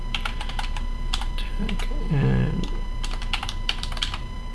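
Typing on a computer keyboard: irregular runs of keystroke clicks while a username and password are entered.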